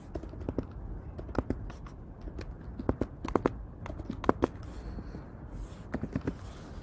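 Computer keyboard keys clicking at an irregular pace as text is typed, many short taps with uneven gaps between them.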